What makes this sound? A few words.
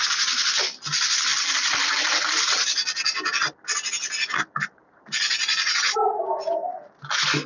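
rubbing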